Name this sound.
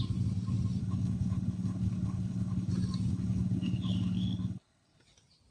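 engine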